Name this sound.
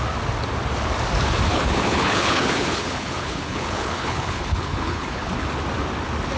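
ocean waves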